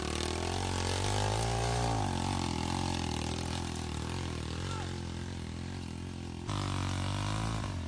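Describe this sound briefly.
Enduro dirt bike engine revving up and down as it is ridden on a trail.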